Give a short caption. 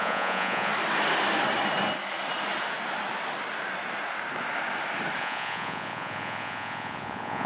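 Heavy diesel trucks passing on a highway, with engine and tyre noise throughout.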